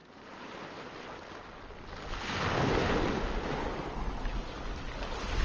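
Sea water churning and rushing, fading in from silence and swelling about two and a half seconds in and again near the end, over a low rumble.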